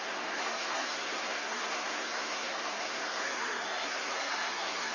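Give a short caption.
Small Mediterranean waves breaking and washing in the shallows: a steady rushing of surf.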